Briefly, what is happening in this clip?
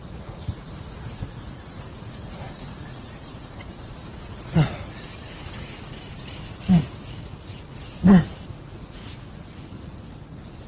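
Steady, continuous high-pitched buzzing of a cicada chorus.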